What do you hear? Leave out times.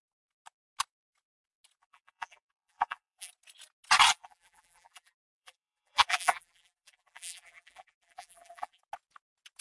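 Dry leaves and stems crackling and a plastic bag crinkling as dead plant material is pulled from flowerpots and bagged by hand.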